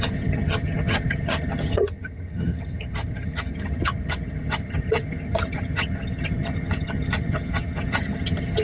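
Steady low drone of a generator running next to the van, with soft regular ticks about two or three times a second. A single sharp knock about one and a half seconds in, followed by a short low thud.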